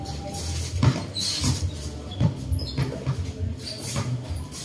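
Sneakers squeaking on a hard court floor during a basketball game: short high squeals scattered throughout, mixed with several dull thuds of feet or the ball.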